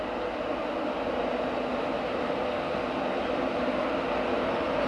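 Class 91 electric locomotive and its coaches running slowly along the platform: a steady rumble of wheels on rail with a steady hum from the locomotive, growing slightly louder as it approaches.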